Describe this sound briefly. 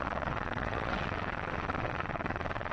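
MV-22 Osprey tiltrotor running, its twin turboshaft engines and proprotors making a steady rotor throb with engine noise over it, holding an even level.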